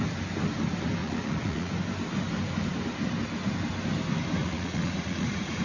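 Many firework spark fountains (carretilles) mounted on a correfoc fire dragon burning together: a loud, steady rushing hiss with a deep roar underneath.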